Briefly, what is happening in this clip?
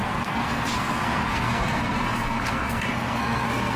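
An engine running at a steady speed, a constant drone, with scattered sharp knocks and clanks of equipment over it.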